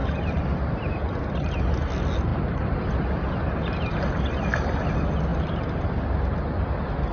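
Wind rumbling steadily on a phone microphone over open water, with a few faint high chirps now and then.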